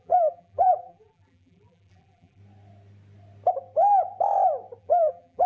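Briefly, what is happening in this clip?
Spotted dove cooing: two phrases of about five coos each, every note rising and falling in pitch.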